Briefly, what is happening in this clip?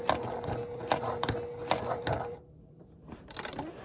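Sewing machine stitching through thick vinyl, lining and interfacing in short runs.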